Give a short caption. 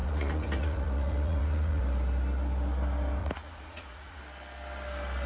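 Komatsu hydraulic excavator's diesel engine running steadily, with several sharp clanks and knocks as its bucket digs into concrete and stone rubble.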